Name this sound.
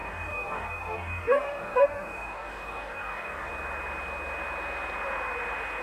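crossing signal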